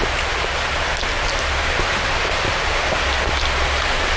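Steady rain falling, an even hiss with scattered small ticks of drops.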